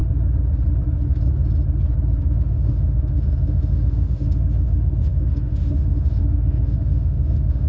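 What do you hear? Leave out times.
1968 Dodge D300 tow truck's engine running steadily.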